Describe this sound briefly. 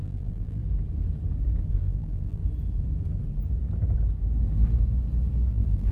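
Low, steady rumble of a car driving along a rough road, heard from inside the cabin.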